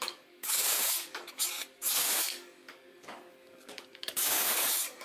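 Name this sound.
compressed air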